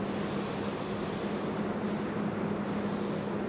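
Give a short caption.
R32 subway train standing at the platform, its onboard equipment giving a steady low hum under a continuous rushing noise.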